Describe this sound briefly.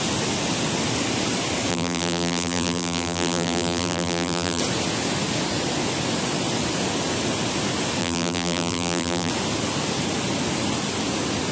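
Steady rush of water pouring through a dam spillway and churning in the tailwater below it.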